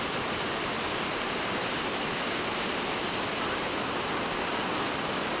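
Waterfall and creek water rushing over rocks: a loud, steady, even hiss.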